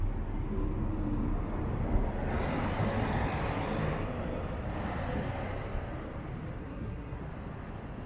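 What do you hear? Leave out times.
Street traffic on a city shopping street, with a vehicle passing close by.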